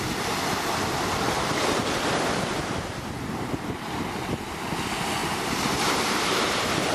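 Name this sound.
waves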